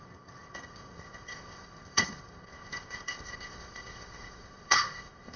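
Small scraping and tapping on a brittle dalgona sugar candy as it is picked at on a ceramic plate, with a sharper click about two seconds in and another near five seconds. A brief voice starts at the very end.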